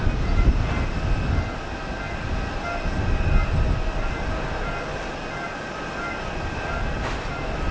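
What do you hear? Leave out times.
Jet engines of a Boeing 777-300ER (GE90-115B turbofans) approaching and landing.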